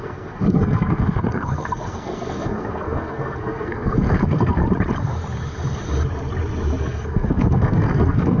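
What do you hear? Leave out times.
Scuba breathing through a regulator underwater.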